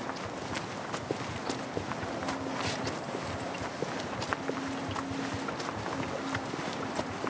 small urban residential road. Surrounded by gardens and houses. Condell road traffic noise in a distance. Garden birds. Car.